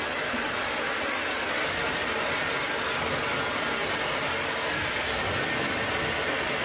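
Handheld hair-dryer wand blowing warm air over wet hair roots: a steady, even airy hiss that doesn't change in pitch or loudness.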